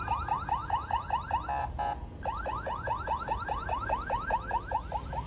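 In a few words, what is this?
siren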